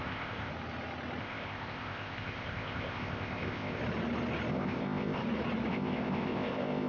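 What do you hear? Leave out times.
Tractor-driven paddy threshing machine running steadily, its drum and drive pulley spinning, with the tractor engine running under it as a continuous mechanical hum.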